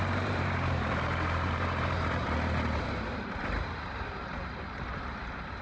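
1982 Massey Ferguson 240 tractor's three-cylinder diesel engine running loud and steady, then dropping to a quieter run about two and a half seconds in.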